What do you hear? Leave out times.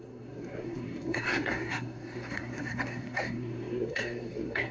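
Table knife cutting through a crisp-fried ramen grilled cheese sandwich, its blade clinking and scraping against a ceramic plate in a dozen or so sharp, irregular clicks.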